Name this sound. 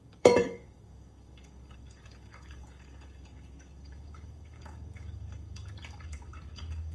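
strainer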